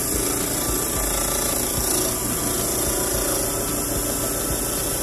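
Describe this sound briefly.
A block of wood held against the spinning sanding disc of a homemade disc sander driven by an old washing machine motor, giving a steady rasping hiss over the motor's hum.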